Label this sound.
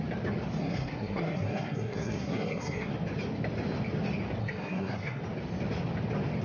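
freight train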